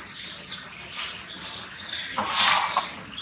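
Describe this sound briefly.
Steady, high-pitched chorus of insects, with scattered light clicks and rustles.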